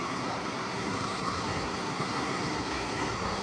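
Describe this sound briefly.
Onboard sound of a rental go-kart's Honda 270 cc four-stroke engine running hard, its pitch rising and falling through the corners.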